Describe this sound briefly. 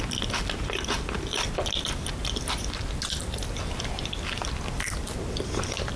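Close-miked chewing and biting of cheese-sauce-covered fries, a dense run of small clicks from the mouth.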